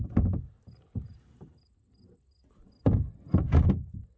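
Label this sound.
boat hull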